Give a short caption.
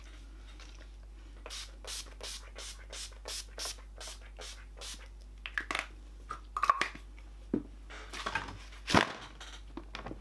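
Large folding hand fan waved back and forth in front of the face.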